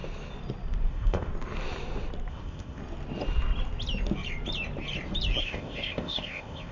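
Sharp metal clicks and scrapes from pliers gripping and bending the hard steel casing of a cylindrical lithium-ion laptop battery cell. In the second half a bird chirps a quick run of short calls.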